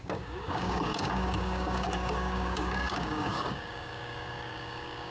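A VCR loading a videotape: a string of sharp mechanical clicks over a low motor whir that stops about three and a half seconds in, leaving a steady tape hiss and hum. A few plucked guitar notes begin near the end.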